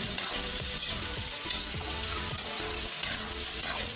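A metal spatula scraping and knocking against a wok as minced pork with garlic, onion and tomato is stir-fried, over a steady sizzle of hot oil. About eight scrapes come at irregular intervals, roughly every half second.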